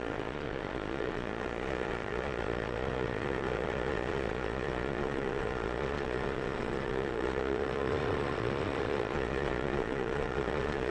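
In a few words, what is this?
car engine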